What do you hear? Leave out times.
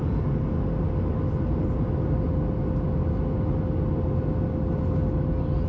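A passenger jet's engines and airflow heard from inside the cabin during the climb after takeoff: a loud, steady rush with a constant whine above it.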